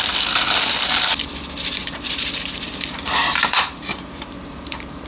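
Soy-dressed chlorella noodles being tipped and arranged in a ceramic bowl: a dense, wet crackling that stops about one and a half seconds in. Quieter handling sounds and a single sharp click follow.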